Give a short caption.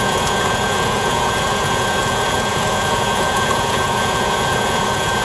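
KitchenAid Artisan stand mixer running steadily, its flat beater whipping a wet butter, sugar and egg batter, with a constant motor whine.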